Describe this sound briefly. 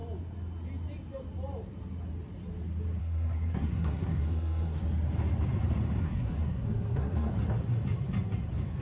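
City street traffic: a steady low engine hum.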